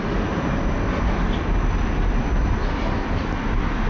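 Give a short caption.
Steady rushing of water as gold-bearing gravel is washed, with a few faint ticks of grit.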